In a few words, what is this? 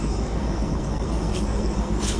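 palette knife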